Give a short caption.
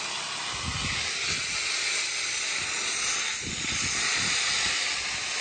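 Garden hose spray nozzle spraying water onto a tent's flysheet: a steady, loud hiss of spray hitting the fabric, simulating rain.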